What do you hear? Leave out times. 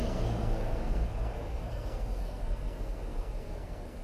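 Car driving on a city street: a low, steady engine and road rumble.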